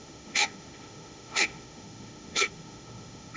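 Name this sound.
clock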